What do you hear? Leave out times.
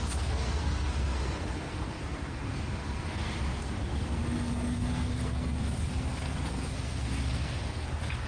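Steady low rumble of road traffic.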